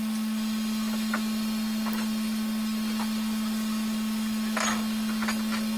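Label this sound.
electrical hum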